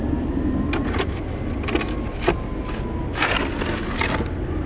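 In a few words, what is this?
snow shovel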